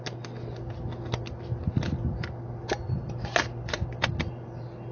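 Irregular sharp clicks and clacks of small hard objects being handled, some fifteen to twenty over a few seconds, the loudest around the middle, over a steady low hum.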